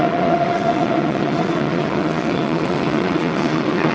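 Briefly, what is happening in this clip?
Steam locomotive 498.022 "Albatros", a ČSD class 498.0, running with its express train.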